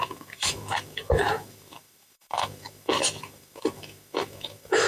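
A man chewing a mouthful of chicken curry and rice: a run of short, irregular chewing and mouth sounds, with a pause of about a second near two seconds in.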